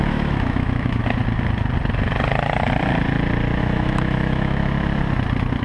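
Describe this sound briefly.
Dirt bike engine running hard on a rough trail.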